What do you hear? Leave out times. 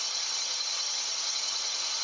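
Pacemaker lathe running with a titanium brake bell spinning in the chuck while a carbide tool turns down its diameter in light cuts. A steady machine noise with a high-pitched whine and squeal.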